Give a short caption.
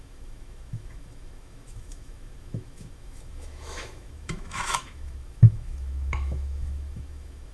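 Light metallic clicking and scraping of a small screwdriver and small metal parts as the line roller is taken off a spinning reel's bail arm. There are scattered small clicks, a few sharper ticks and a brief rustle.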